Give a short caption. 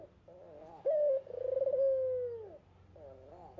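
A white ringneck dove cooing.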